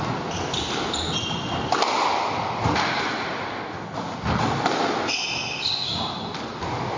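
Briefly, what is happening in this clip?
Squash rally.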